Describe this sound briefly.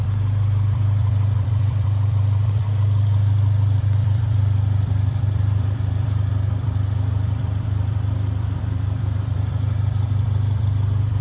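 Steady low drone of a Mercedes-AMG A45's 2.0-litre turbocharged four-cylinder engine idling.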